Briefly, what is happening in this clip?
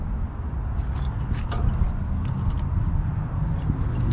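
Steady low rumble of an idling semi-truck diesel engine.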